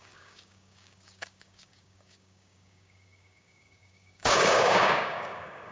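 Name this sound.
shotgun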